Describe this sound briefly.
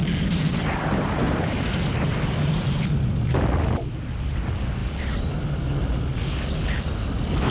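Airborne XT-912 trike's Rotax 912 flat-four engine and pusher propeller running, with wind buffeting the microphone in gusts.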